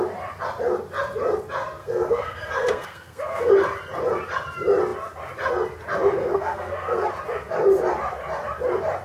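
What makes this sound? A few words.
puppy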